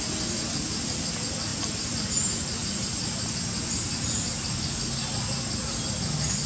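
Insects chirping in a steady, rapid, even pulsing high tone, over a continuous low rumble.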